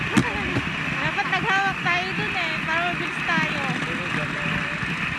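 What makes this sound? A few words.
rail trolley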